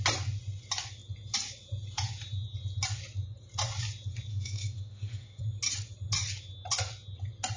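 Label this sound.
wok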